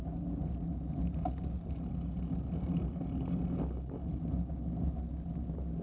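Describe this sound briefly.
Bicycle tyres rolling over a gravel trail, heard through a handlebar-mounted camera as a steady low rumble. Sharp clicks and knocks come from bumps several times.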